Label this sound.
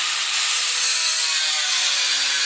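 welder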